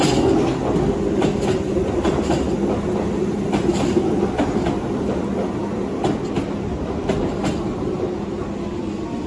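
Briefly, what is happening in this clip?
Keihan 5000 series commuter train rolling past at low speed.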